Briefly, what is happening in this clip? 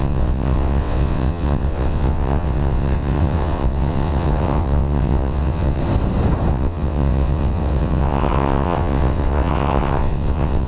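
Steady wind and road rumble from riding a Honda Lead scooter at speed through traffic, the scooter's engine running under the wind.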